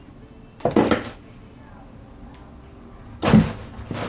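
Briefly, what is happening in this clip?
Cat jumping into a cardboard box full of crumpled brown packing paper.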